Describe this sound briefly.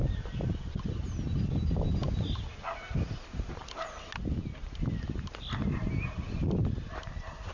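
Footsteps on a dirt path with irregular low rumbles on the microphone. Birds chirp briefly now and then in the background.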